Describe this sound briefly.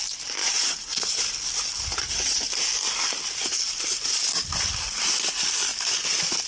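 Plastic bubble wrap crinkling and rustling as it is handled and unwrapped, with irregular crackles and a few soft bumps.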